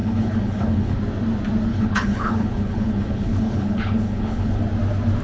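Steady low mechanical hum, with a few short sharp clicks of a knife cutting through limes.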